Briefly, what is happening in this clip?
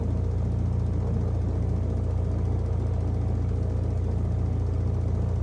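Boat engine running steadily at speed, heard from on board: a deep, even drone with no change in pitch or level.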